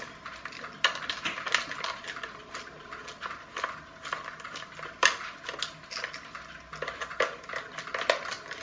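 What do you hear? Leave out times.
Small precision screwdriver unscrewing screws from the plastic base of a clockwork toy car: irregular light clicks and scrapes of the metal bit on the screw heads, along with the plastic body being handled.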